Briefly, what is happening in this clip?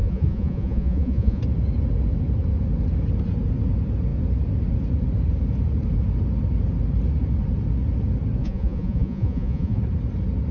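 Airbus A320 cabin noise on descent, heard from a window seat: a loud, steady low rumble of engines and airflow.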